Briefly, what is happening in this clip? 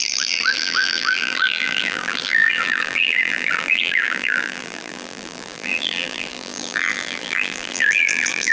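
Several birds chirping and calling.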